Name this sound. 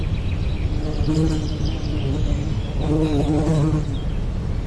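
forest ambience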